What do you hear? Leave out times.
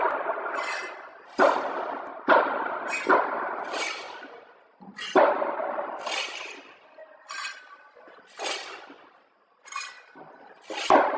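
ZV-320B semi-automatic packing machine handling corn kernels: a clack as each batch tips from the conveyor cups into the chute.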